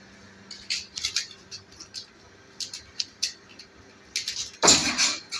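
A kitten's claws scratching and clicking in short, scattered scrabbles as it climbs a cable up a corrugated wall, with a louder, longer scrape about four and a half seconds in.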